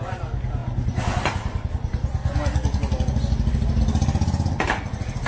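An engine running steadily with a low throbbing that grows louder through the middle and eases off near the end. Several sharp chops of a heavy butcher's cleaver striking meat on a wooden chopping block cut through it, two about a second in and two more near the end.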